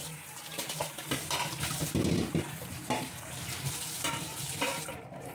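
Kitchen tap running into a perforated aluminium colander over a stainless-steel sink: a steady splashing hiss with scattered knocks and clatters of the metal colander. The sound eases off about four and a half seconds in.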